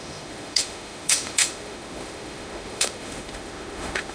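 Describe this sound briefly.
Wooden training swords and sticks clacking against each other in sparring: about seven sharp knocks at irregular times, several in quick pairs.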